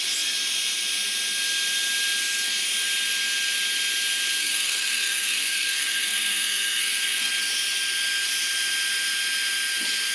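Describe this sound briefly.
Handheld electric air pump running steadily, blowing air into an inflatable chair through its valve.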